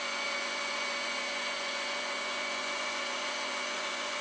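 Electric meat grinder (Fleischwolf) running steadily with a constant motor hum and whine as it pushes ground pork sausage meat through the stuffing tube into casing.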